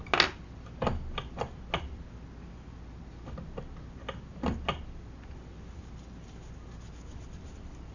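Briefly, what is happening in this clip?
Scattered small clicks and taps of tools being handled at a repair bench.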